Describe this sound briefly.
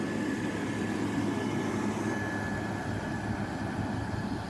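Caterpillar 120K motor grader's diesel engine running as the machine works the gravel road, growing steadily louder as it approaches and passes close by, with its blade scraping through the dirt and gravel.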